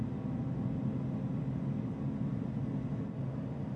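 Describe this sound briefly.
Benchtop laboratory centrifuge spinning up to 4,000 rpm.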